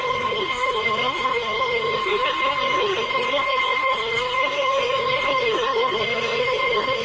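Long, steady single-pitch alert tone from an Alert Works EAR-10 weather radio's speaker, over a hiss of radio static. It is the NOAA Weather Radio warning alarm tone, sent during a Required Weekly Test ahead of the voice message.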